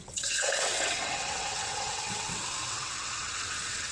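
Carbonated SodaStream cola poured into a glass and fizzing: a hiss that is strongest in the first second and then settles into a faint, steady fizz as the foam sits.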